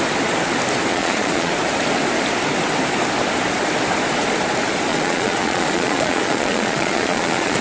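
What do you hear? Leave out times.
Steady rush of river water flowing over stones.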